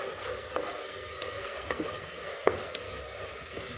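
Onion-tomato-curd masala frying and sizzling in oil in a steel pressure cooker while a wooden spatula stirs it, with a few light knocks of the spatula against the pot. It is being fried until the oil separates from the masala.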